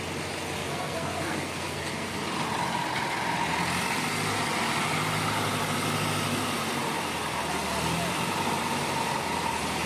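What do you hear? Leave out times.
Diesel engine of an Escorts HY12 pick-and-carry crane running, its speed stepping up and down several times as it lifts a bulk bag.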